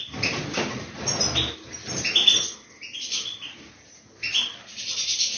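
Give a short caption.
Several small aviary finches chirping in quick, overlapping bursts of short high calls, over a low rustling.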